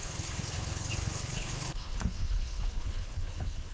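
A motor vehicle engine running close by: a steady low hum for about two seconds, then a deeper rumble with a couple of brief knocks.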